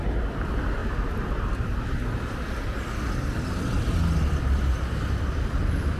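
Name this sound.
traffic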